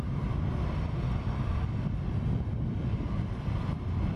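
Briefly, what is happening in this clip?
Steady outdoor airport ambience: a dense low rumble with wind buffeting the microphone.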